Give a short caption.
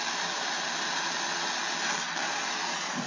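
Gas torch flame hissing steadily while it heats a buckle to flow hard silver solder.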